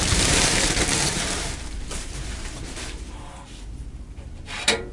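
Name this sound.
plastic bag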